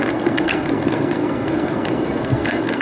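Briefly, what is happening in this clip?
Plastic 3x3 Rubik's cube being turned by hand over and over.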